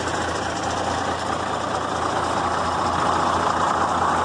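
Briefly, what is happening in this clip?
1996 Ford L8000 truck's engine running steadily while its hydraulic crane is in use.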